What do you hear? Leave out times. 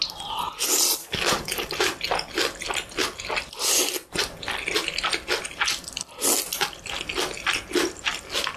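Close-miked chewing and crunching of fresh spicy napa cabbage kimchi (geotjeori).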